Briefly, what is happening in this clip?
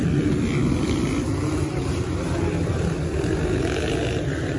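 Motocross bike engines running hard and revving up and down, their pitch rising and falling continuously.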